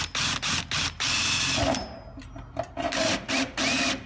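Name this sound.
hole saw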